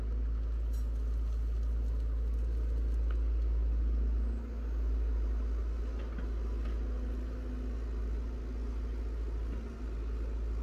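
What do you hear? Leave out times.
Hyundai R170W wheel excavator's diesel engine running steadily under load as it digs and swings.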